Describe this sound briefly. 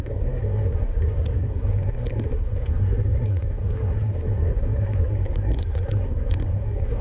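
Steady loud rumble of a vehicle in motion on a concrete road, with wind buffeting the microphone and scattered light clicks and rattles. A single sharp knock.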